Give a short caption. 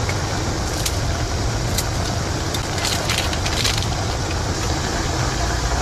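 Steady low hum and hiss of a pot cooking on a portable gas stove.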